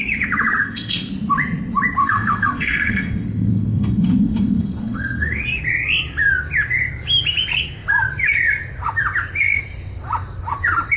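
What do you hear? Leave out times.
Woodland songbirds singing: many quick, varied warbling phrases one after another, over a steady high, fast-pulsing trill.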